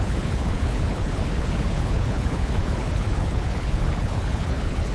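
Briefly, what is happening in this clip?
Continuous heavy rain as a dense, steady hiss with no separate drops or thunderclaps standing out.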